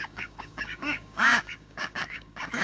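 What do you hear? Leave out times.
A flock of domestic ducks quacking while being hand-fed pasta.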